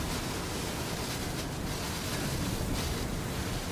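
Strong, gusty storm wind rushing steadily and buffeting the microphone, from the winds around a tornado passing just to the south.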